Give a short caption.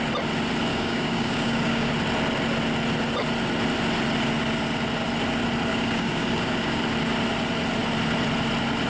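Fire apparatus diesel engine running steadily: a constant engine drone with a steady hum that does not change in pitch or level.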